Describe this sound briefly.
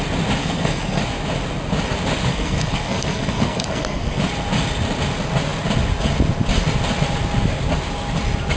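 Freight train of tank wagons rolling past.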